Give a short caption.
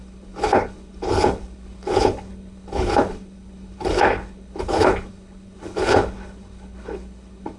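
Chef's knife dicing an onion on a cutting board.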